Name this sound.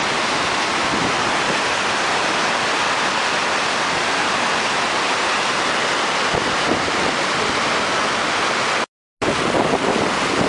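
weir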